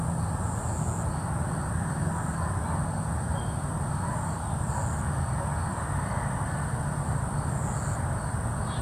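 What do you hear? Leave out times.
Outdoor dawn ambience: a steady low rumble with a continuous high, thin drone of insects above it.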